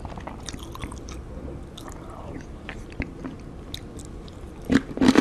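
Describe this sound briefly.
Close-miked eating: bites and crunchy chewing of toasted garlic bread topped with tomato sauce and egg. The crunching comes in bursts, with quieter chewing between.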